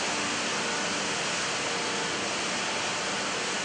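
Cotton gin machinery running: a loud, steady roar with a faint high whine.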